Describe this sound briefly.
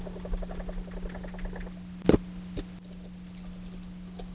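Hand screwdriver turning small screws into a guitar's pickup mounting ring: faint rapid clicking and scraping.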